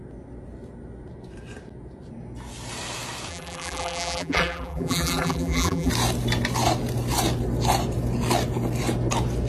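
A steady hiss for about two seconds, then a sharp crunch as a crisp crumb-coated onion ring is bitten, followed by rapid crunchy chewing, about three crunches a second.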